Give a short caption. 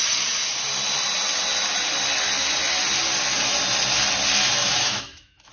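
Tools clinking and knocking on engine parts.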